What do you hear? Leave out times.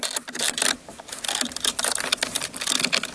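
A screwdriver prying at a car's plastic dashboard trim panel.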